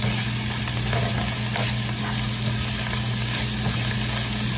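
Chopped onions, green peppers and minced garlic sizzling as they sauté in a nonstick frying pan, stirred with a plastic spatula that gives a few light scrapes against the pan. A steady low hum runs underneath.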